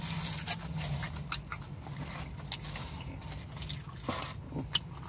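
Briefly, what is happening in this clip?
A person chewing a mouthful of fast food, with scattered wet smacks and small clicks from the mouth.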